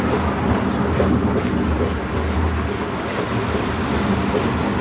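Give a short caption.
Douglas Bay horse tram rolling along its rails: a steady rumble from the car's wheels running on the track, with faint scattered clicks.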